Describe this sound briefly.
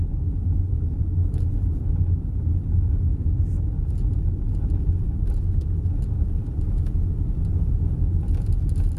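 Car driving over snow-covered streets, heard from inside the cabin: a steady low rumble of engine and tyre noise, with a few faint ticks.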